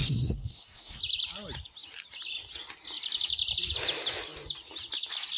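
Rural outdoor ambience: insects buzzing steadily at a high pitch, with birds chirping in quick trills. About three and a half seconds in there is a short rustle.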